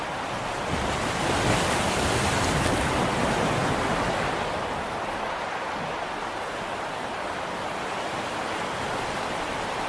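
Steady rush of sea and wind noise with wind buffeting the microphone, swelling a little about a second in and easing off again a few seconds later.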